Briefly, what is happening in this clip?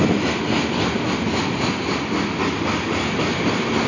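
Freight train of tank cars rolling past at close range, steel wheels clicking over the rail joints over a continuous rolling noise.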